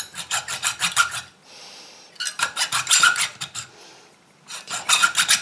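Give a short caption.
Hand hacksaw with a fresh blade cutting into the brass body of an ABUS 45/50 padlock held in the hand.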